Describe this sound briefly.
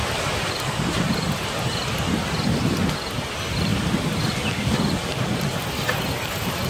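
Storm ambience: a steady rush of rain and wind.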